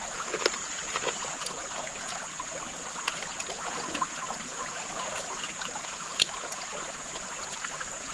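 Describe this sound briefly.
Steady rush of a nearby river or stream flowing, under a continuous high-pitched whine, with scattered light clicks and taps.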